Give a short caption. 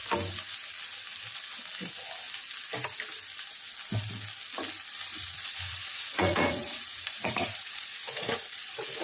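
Purple dead-nettle leaves, onion and garlic sizzling steadily in a frying pan, with a few knocks and scrapes of a wooden spoon.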